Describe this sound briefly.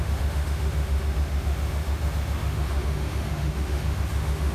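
Motorboat engine running steadily while towing a tube at speed.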